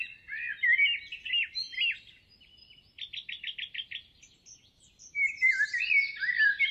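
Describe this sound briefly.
Songbirds singing a run of varied chirping phrases with short pauses between them, including a couple of fast trills.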